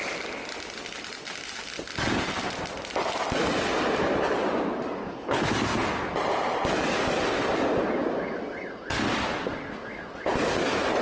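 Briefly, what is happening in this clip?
Fireworks going off: a dense, unbroken crackling and popping.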